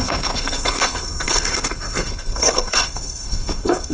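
Hands handling wooden parts on a drill press table: scattered light clicks, taps and rustles, with one sharper click about three seconds in.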